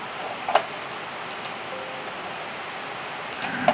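A few scattered computer mouse clicks, the clearest about a second in and a couple more near the end, over a faint steady hiss.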